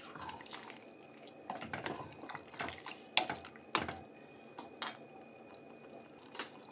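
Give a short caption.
Kitchen sounds around an enamelled cast-iron pot of simmering taro and carrots: scattered clinks and knocks of the heavy lid and utensils, and seasoning poured in from a bottle with splashing and dripping.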